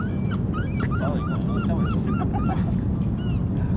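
A flock of birds calling in a rapid series of short honking calls, about four a second, with a steady low rumble underneath.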